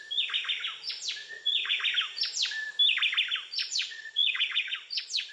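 Bay wrens singing a duet, a male and a female blending their songs into one complex phrase. The phrase comes over and over, about every second and a quarter, each time opening with high falling whistles and ending in a quick run of notes.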